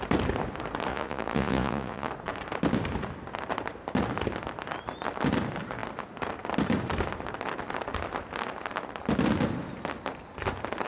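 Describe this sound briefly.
Fireworks display.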